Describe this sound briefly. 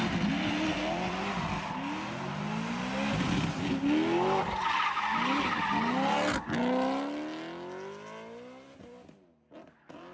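Straight-piped, supercharged BMW M3 E90 V8 revving hard up and down while drifting through a hairpin, with tyres squealing.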